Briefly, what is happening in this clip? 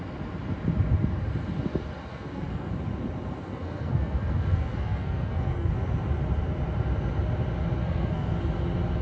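A McDonnell Douglas MD-11F tri-jet freighter's engines at takeoff power.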